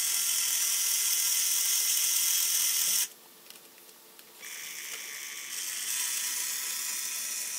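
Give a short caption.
Lego Technic 8052 Container Truck's Power Functions electric motor whirring through its plastic gears and linear actuators as it drives the arm to lift the container.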